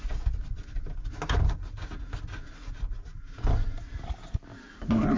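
Handling noises as a flexible metal shower hose is hooked back up to an RV shower faucet: rustling and rattling, with two louder knocks about one and a half seconds in and again near four seconds.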